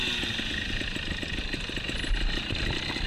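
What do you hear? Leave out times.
Trials motorcycle engine running at low revs and being blipped.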